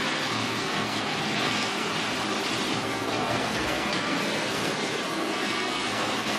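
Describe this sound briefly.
Water spraying from a handheld bath sprayer onto a dog's wet coat and the stainless steel tub: a steady rushing hiss with a constant hum underneath.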